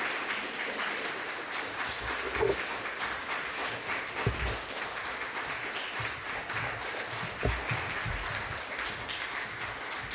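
Audience applauding: a steady patter of many hands clapping, with a few dull thumps in it, the sharpest about two and a half seconds in.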